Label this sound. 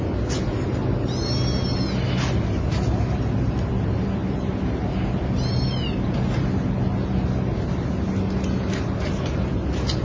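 cat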